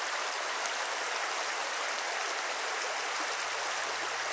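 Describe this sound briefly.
Small creek running over a gravel and cobble bed: a steady rush of flowing water.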